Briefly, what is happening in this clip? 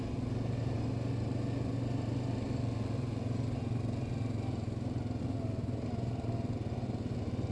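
Single-cylinder four-stroke ATV engine running steadily at trail speed while riding a dirt trail.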